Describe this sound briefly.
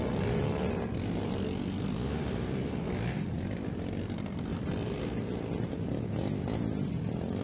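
Several underbone motorcycles racing, their engines revving up and down as they accelerate and pass.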